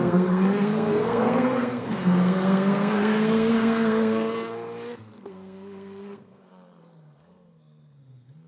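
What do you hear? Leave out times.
Rally cars driven hard on a tarmac special stage, engines revving up and falling back through gear changes as they pass.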